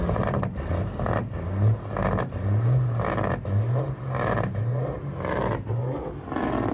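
Big-rig diesel engine of a custom semi truck revved again and again through its straight vertical exhaust stacks, each blip rising in pitch, with a rough clattering exhaust. The revving dies away shortly before the end.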